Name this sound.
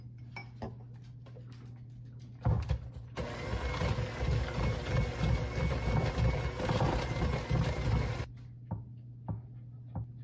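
hand mixer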